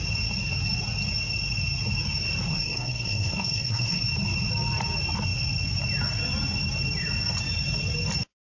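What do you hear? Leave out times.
Steady, high-pitched drone of insects: one unbroken tone with a higher overtone above it, over a low rumble, with a few faint ticks.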